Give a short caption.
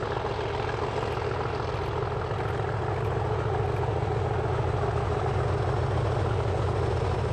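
Diesel locomotive hauling a passenger train, its engine running hard with a deep, steady throb that grows steadily louder as it approaches.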